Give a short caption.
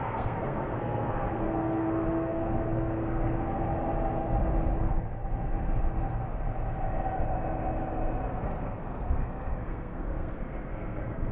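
Boeing 767's jet engines at taxi power: a steady whine with several slightly wavering tones over a low rumble.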